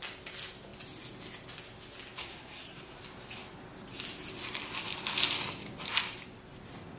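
Crinkling and rustling of a microwavable macaroni-and-cheese cup's packaging being opened and handled, with light scattered rustles and two louder rustles about five and six seconds in.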